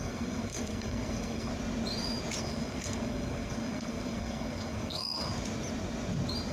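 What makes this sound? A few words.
canary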